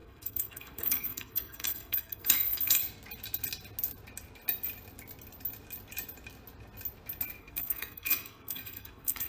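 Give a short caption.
Steel chain clinking and clanking against a Ford 9N tractor's cylinder head as a homemade chain puller, hooked to old spark plugs in the plug holes, is slackened and handled.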